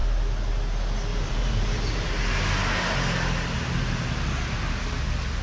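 Road traffic noise: a steady low rumble, with a vehicle passing that swells loudest about two and a half seconds in.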